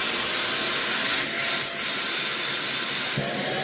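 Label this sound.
vacuum cleaner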